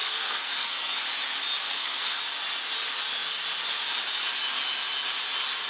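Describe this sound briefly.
Handheld angle grinder grinding steel, running continuously under load with a steady rasp and a high whine that shifts slightly in pitch a couple of times.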